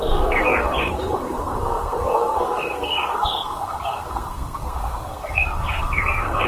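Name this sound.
bird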